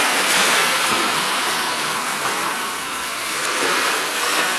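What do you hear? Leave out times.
Ocean surf.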